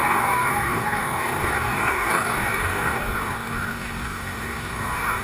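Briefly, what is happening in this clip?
Quad-bike (ATV) engine running as it ploughs through shallow floodwater, with water splashing around the wheels.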